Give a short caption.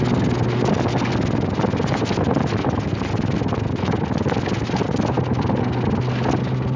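Off-road 4x4 vehicle's engine running under way on a dirt road, its note climbing slowly and dropping back several times. Wind and road noise hiss underneath.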